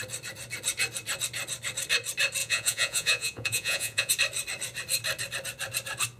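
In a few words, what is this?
file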